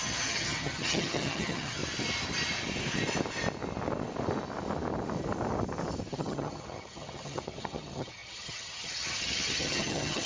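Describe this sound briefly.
Steel-wheeled coal hopper cars of a CSX freight train rolling steadily past, their wheels clicking and knocking over the rail joints, with short high-pitched wheel squeals coming and going.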